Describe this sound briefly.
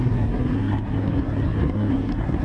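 Harley-Davidson Sportster 1200 Custom's air-cooled V-twin engine running steadily at cruising speed.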